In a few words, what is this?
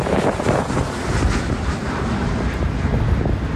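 wind, jet airliner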